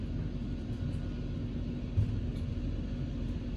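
Steady low rumble of a vehicle heard from inside its cab, with a steady hum running under it.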